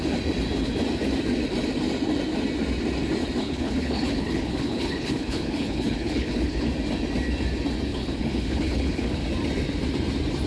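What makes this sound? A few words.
freight train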